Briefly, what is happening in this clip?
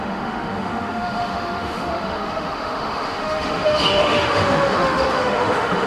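Electric tram running on its rails with a steady rumble and a motor whine that falls steadily in pitch as it slows.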